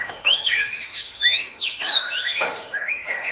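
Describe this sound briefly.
A mixed group of caged songbirds chirping and singing at once: a dense, unbroken chorus of overlapping high chirps and whistled phrases.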